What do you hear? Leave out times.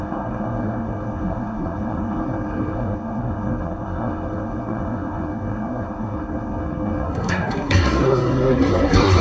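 Steady road and engine noise inside a Toyota Tacoma pickup's cabin while driving, recorded by a dashcam.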